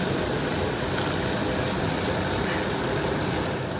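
Dough balls deep-frying in hot oil in a saucepan: a steady bubbling sizzle.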